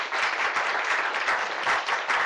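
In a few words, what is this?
audience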